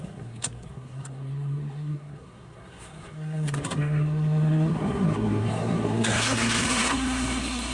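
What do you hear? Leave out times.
Suzuki Multicab's K6A three-cylinder engine being started with the key: a few clicks.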